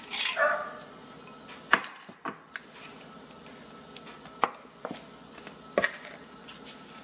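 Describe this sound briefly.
Plastic spoon tapping and scraping against a foil-lined baking sheet as a ketchup glaze is spooned and spread over a meatloaf.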